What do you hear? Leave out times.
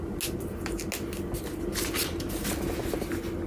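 Stampin' Write marker scribbling faintly on scratch paper.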